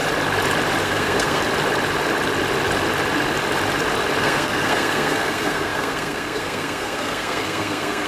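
Boat engine running steadily at low speed, a constant low hum over water noise, easing slightly quieter about six seconds in.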